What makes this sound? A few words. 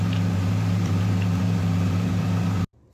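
machine hum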